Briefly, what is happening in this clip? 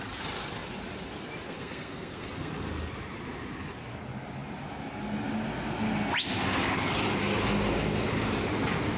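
City buses driving past in street traffic, their diesel engines running.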